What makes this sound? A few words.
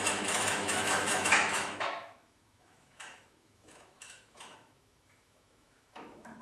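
sewing machine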